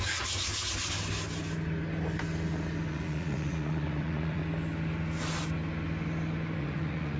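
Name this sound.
hum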